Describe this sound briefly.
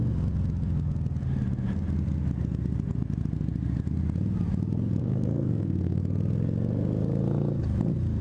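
Harley-Davidson V-Rod Muscle's 1250 cc liquid-cooled V-twin, breathing through Vance & Hines Competition Series slip-on exhausts, running at low speed in traffic with its revs rising and falling gently, heard from a microphone inside the rider's helmet.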